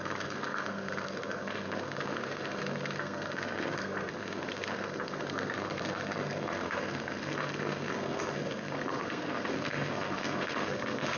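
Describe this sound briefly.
Tap water in a glass jar heated by two steel spoons wired to 220-volt mains as electrodes.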